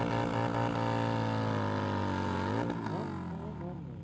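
Motorcycle engine held at high, steady revs during a burnout. Near the end the revs dip and swoop, and the sound fades out.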